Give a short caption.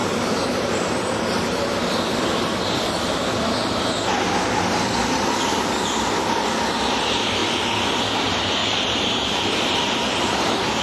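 Go-kart engines running as several karts race past on an indoor track, a steady dense engine noise.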